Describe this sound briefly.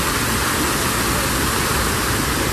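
Dancing fountain's water jets splashing into the pool.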